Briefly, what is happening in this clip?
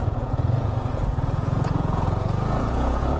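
Yamaha R15M's 155 cc single-cylinder engine riding at low speed.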